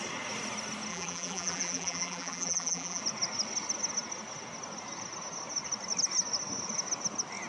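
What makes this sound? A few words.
insect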